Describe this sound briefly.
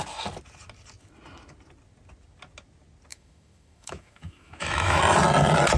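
Double-sided tape being pulled off its roll, torn and pressed onto paper by hand, with paper rustling and scraping on a cutting mat.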